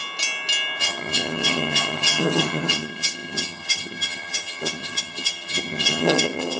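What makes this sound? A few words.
crossing bell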